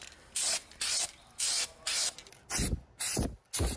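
Aerosol spray can spraying a coat of paint in short bursts, about two a second. The later bursts are louder and fuller.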